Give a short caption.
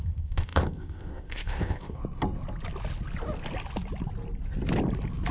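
Kayak paddling: irregular splashes and drips of a paddle working the water, over a steady low rumble of wind on the microphone.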